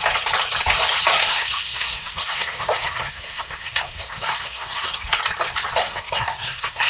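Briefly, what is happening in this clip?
Crumbled tofu sizzling in a frying pan while it is stirred with a wooden spoon.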